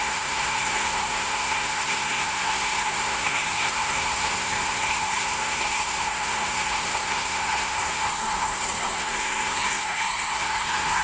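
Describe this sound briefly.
Large vertical band saw of a sawmill ripping lengthwise through a big log: a steady whine with hiss from the blade running through the wood.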